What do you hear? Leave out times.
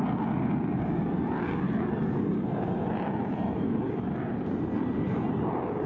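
Two F-104 Starfighters' General Electric J79 turbojets passing overhead.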